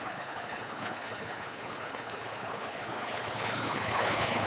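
An engine running steadily with a low hum, growing louder near the end.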